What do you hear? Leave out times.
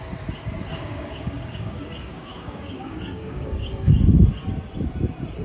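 Crickets trilling steadily at night.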